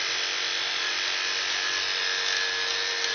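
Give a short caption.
Electric dog clippers running with a steady hum as they clip the hair on a spaniel's paw.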